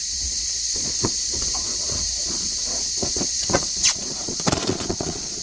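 Steady high-pitched drone of insects, with soft rustling and tapping of a paper-wrapped gasket and its cardboard tube being handled, and a sharp tick about four seconds in.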